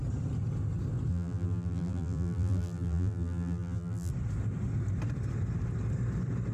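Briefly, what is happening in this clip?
1996 Toyota Corolla being driven on the road, heard from inside the cabin: a steady low rumble of engine and tyre noise.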